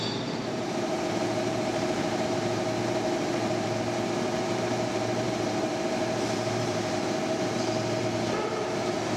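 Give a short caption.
JR East 205 series 3100 electric commuter trains running through an underground station, echoing in the tunnel.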